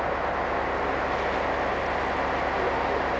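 Heavy machinery engine running steadily while a crane hoists the front car body of a derailed train.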